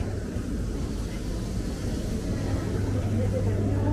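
Indoor shopping-mall food-court ambience: a steady low hum with faint voices of passers-by.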